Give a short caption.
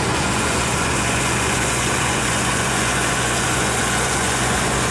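Zetor tractor diesel engines running steadily, in several shots one after another: the engine note changes abruptly a few times, at each change of tractor, ending with a tractor driving a drum mower through grass.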